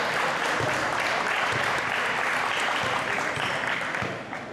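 Spectators in a gymnasium applauding, a dense steady clapping that dies away about four seconds in.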